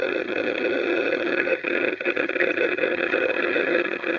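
RF meter's loudspeaker giving a steady, dense crackling buzz as it turns the radio signals it picks up into sound. The sign is of a strong signal: the iPhone's cellular transmissions and its Bluetooth pinging overlap.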